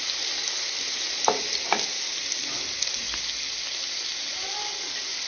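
Chicken-and-lentil shami kebabs shallow-frying in hot oil: a steady, faint sizzle, with a couple of light taps about one and a half seconds in.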